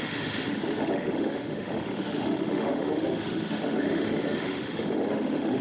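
Steady low rumble of a boat's engine with wind buffeting the microphone, on the soundtrack of footage of an erupting volcano shot from a boat.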